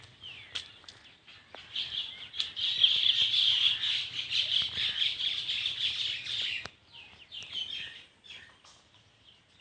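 Birds chattering and chirping together in a loud, dense burst lasting about five seconds, which stops abruptly; softer scattered calls and a few sharp clicks come before and after it.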